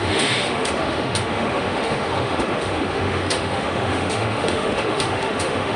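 Fingers mixing rice and dal on a plate, giving scattered light, irregular clicks over a steady background hiss.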